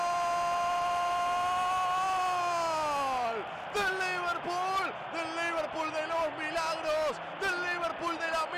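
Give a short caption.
Spanish-language radio football commentator's goal cry.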